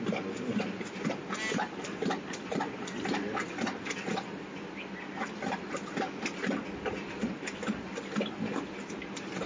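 Lion lapping water from a stone tank: a steady run of short, quick laps, about two to three a second.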